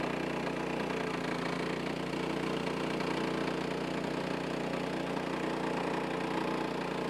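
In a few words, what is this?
sawmill engine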